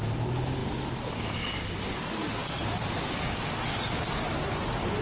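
City street ambience: a steady low rumble of traffic, with faint voices of people nearby.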